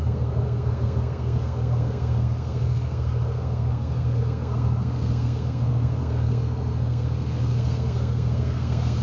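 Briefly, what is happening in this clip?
Passenger ferry's engine running steadily under way, a loud, even low drone with the rush of wind and water over it.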